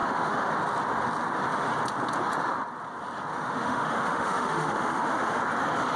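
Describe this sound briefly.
Steady rushing noise of car traffic on the bridge roadway alongside, dipping briefly a couple of times.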